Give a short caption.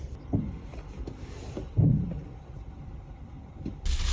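Knocks and thumps of things being handled inside a small car's cabin.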